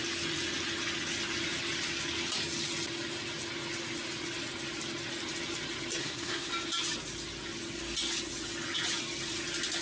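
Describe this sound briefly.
Food sizzling in a hot pan, stirred with scattered clinks of a metal utensil against the pan, over a steady hum.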